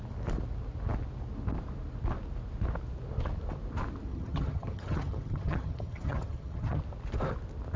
Tandel, Luxemburg - Tandel, forest walk
An einem Sommer Morgen in einem Laubwald. Ein Flugzeug überfliegt die Region und der Klang der Schritte auf steinigem und leicht matschigem Waldgrund.
On a summer morning. Walking through a broadleaf forest. The sound of a plane crossing the region the steps on the stoney and light muddy forest ground.
7 August 2012, ~09:00